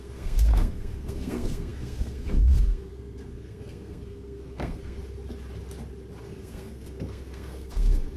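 Footsteps on a debris-strewn floor, with scattered clicks and crunches and two dull thumps about a half and two and a half seconds in.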